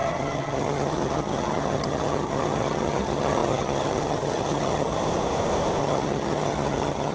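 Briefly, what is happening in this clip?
Race car running on track, heard from an onboard camera: a loud, steady rush of engine, wind and road noise.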